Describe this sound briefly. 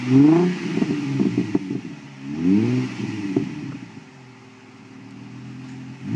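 A 2004 Nissan 350Z's 3.5-litre V6 through an Invidia N1 exhaust, revved in a series of blips and a few longer revs, its pitch rising and falling each time.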